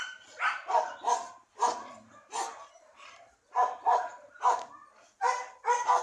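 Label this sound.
dog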